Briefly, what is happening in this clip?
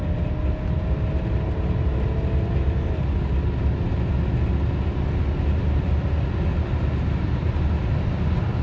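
BMW 330d's M57 three-litre straight-six turbodiesel accelerating hard at full throttle, heard from inside the cabin.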